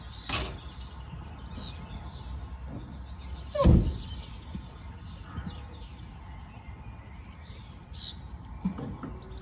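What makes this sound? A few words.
car tailgate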